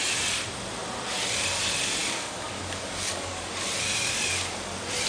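LEGO Technic trial truck's electric motors and gear drivetrain whirring in short stop-start bursts of about a second each, four or so in a row, as the truck crawls over a rock.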